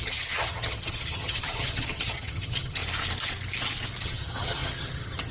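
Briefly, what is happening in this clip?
A foil-lined 2015 Bowman baseball card pack wrapper being torn open and crinkled by hand.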